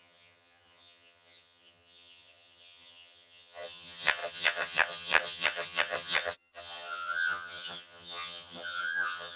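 Black peppercorns cracking as they are crushed under a stone roller on a flat grinding stone: a quick run of sharp cracks lasting nearly three seconds, starting about three and a half seconds in. After that an animal's short rising-and-falling call repeats about every second and a half.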